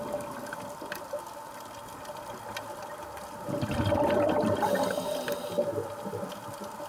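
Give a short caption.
Scuba diver breathing through a regulator underwater.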